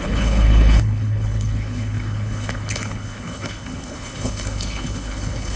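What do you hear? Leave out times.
Small wire whisk stirring in a glass bowl, mixing flour and water into a batter.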